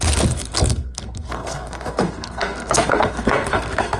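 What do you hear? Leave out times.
Anime figure's cardboard box and clear plastic packaging being handled and opened: irregular rustling and crinkling.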